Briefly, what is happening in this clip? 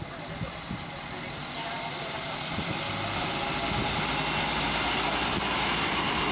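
Two coupled ČD class 814 Regionova diesel railcars pulling away from the platform: their diesel engines run under load and the sound grows steadily louder as the train gathers speed past.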